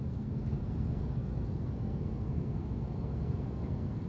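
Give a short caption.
Steady low rumble of a jet airliner's engines at takeoff power, heard from inside the cabin over the wing, as the plane lifts off and climbs.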